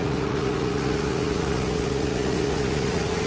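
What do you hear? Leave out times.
MacNeil/PECO mini-tunnel car wash equipment running: rotating wraparound brushes scrubbing a vehicle under water spray, over a steady low hum from the wash's motors and pumps.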